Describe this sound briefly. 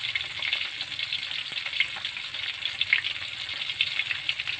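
Pieces of milkfish frying in hot oil in a steel wok.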